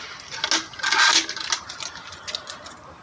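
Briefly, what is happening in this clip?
Light handling noises: a few scattered small clicks and rustles.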